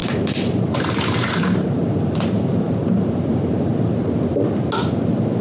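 Craft paint supplies handled on a table: a few light clicks and taps from a plastic acrylic paint bottle and paintbrush, and a brief scratchy rustle about half a second in, over a steady low hum.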